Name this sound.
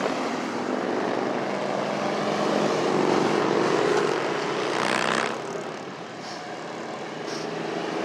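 traffic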